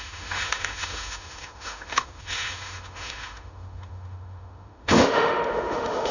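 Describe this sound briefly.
Kel-Tec KSG 12-gauge pump shotgun: clicks of a shell being loaded and the gun being handled.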